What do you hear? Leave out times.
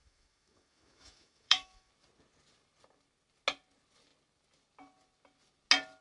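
Wooden spoon knocking and scraping against an enamelled cast-iron Dutch oven while stirring diced onions. It comes as a series of sharp knocks, each with a short metallic ring.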